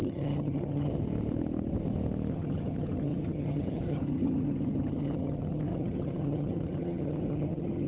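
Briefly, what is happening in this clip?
Dirt bike engine running under way, heard from on the bike itself.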